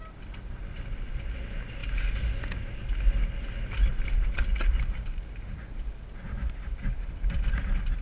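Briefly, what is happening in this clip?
Mountain bike riding fast down a rough dirt trail, heard from a helmet camera: wind buffeting the microphone, tyres rolling over dirt and roots, and the bike rattling with sharp knocks over bumps.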